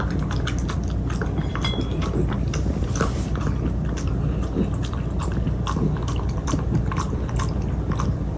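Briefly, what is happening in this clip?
A 16-year-old dog eating dry kibble from a stainless steel bowl.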